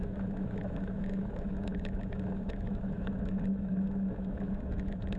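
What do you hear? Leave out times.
A bicycle on the move: steady tyre rolling and wind noise with a constant low hum, and scattered light ticks and clicks throughout.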